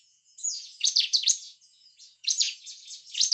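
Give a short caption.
Bar-winged prinia (ciblek) singing.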